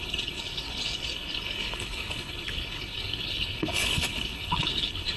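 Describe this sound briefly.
Irregular metallic clinks and taps of bolts, tools and cast-aluminium crankcase parts being handled and fitted while a Yamaha 40 hp outboard powerhead is assembled.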